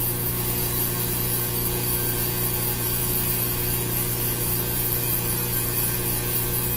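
Steady electrical mains hum over a constant hiss.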